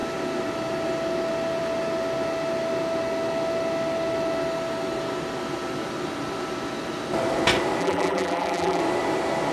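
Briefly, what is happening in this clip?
Steady hum of the YesWelder TIG 200P welder's cooling fan running.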